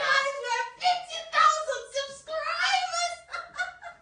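A woman's voice in high-pitched, excited squeals and laughter, a quick run of short rising and falling cries.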